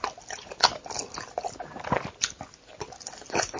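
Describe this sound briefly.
Close-miked chewing of hamburger-shaped gummy candy: a dense, irregular run of mouth clicks and smacks.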